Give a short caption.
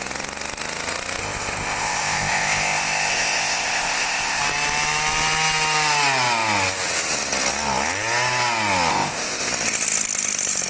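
Mitsubishi T170 brush cutter's small two-stroke engine, freshly started on the choke, running.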